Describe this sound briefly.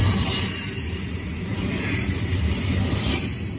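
Double-stack container well cars of a Union Pacific intermodal freight train rolling past: a steady low rumble of steel wheels on rail, with faint high wheel squeal coming and going.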